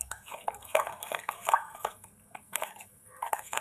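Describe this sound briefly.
Intermittent rustling and handling noises.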